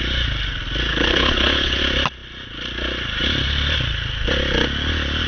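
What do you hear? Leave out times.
Dirt bike engine running hard along a rough trail, the throttle opening and closing through the turns, with scraping and clattering from the bike over the ground and a low rumble of wind on the helmet-mounted microphone.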